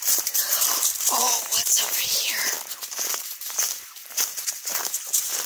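Footsteps and running dog paws crunching and rustling through dry fallen leaves, a steady patter of small crackles.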